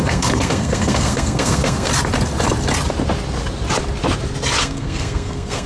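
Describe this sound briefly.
A metal-framed bed base with zigzag springs being carried and handled: a quick, continuous clatter and rattle of the frame over footsteps.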